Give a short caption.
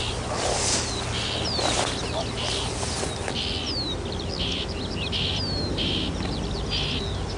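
Small songbirds chirping in quick repeated phrases throughout, over a steady low hum.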